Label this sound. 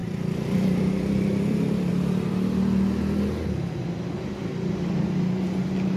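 engine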